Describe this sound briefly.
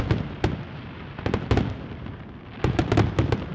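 Fireworks going off.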